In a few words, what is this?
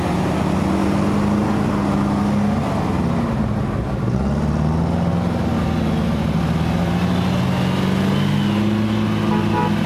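truck engine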